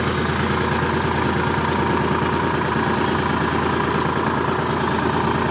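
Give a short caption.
Tractor engine running loud and steady while it pulls an inter-row cultivator through the soil.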